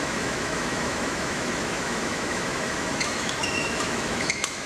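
Badminton rally on a hall court over a steady rushing hall noise: court shoes give a few short squeaks from a little past halfway, and two sharp racket strikes on the shuttlecock come near the end.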